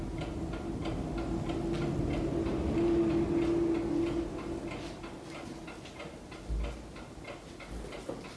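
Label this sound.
ticking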